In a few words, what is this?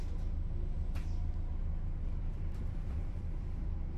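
bus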